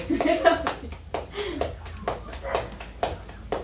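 Hands patting corn masa into tortillas, a run of short sharp slaps at irregular intervals, about two a second.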